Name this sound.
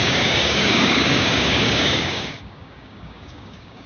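car washing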